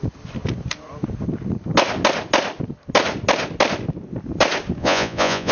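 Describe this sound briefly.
Glock 34 9mm pistol firing a long string of rapid shots in quick groups.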